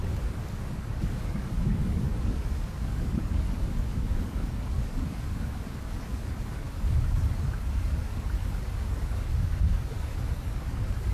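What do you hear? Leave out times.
Recorded thunderstorm: steady rain with low rumbles of thunder.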